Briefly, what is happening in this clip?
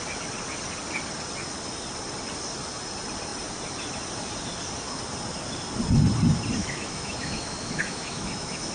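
Forest ambience of a steady insect chorus, a continuous high-pitched drone, with a few faint scattered chirps.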